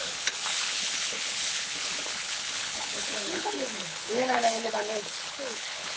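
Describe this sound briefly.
Chunks of buffalo meat sizzling as they fry in an iron karahi, stirred and scraped with a metal ladle, with short clicks of the ladle against the pan.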